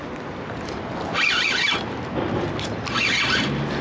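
Spinning reel buzzing in two short bursts, about one and a half seconds in and again about three seconds in, while a hooked pike is being fought.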